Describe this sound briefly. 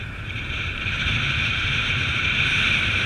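Airflow and wind rushing over the camera microphone in paraglider flight.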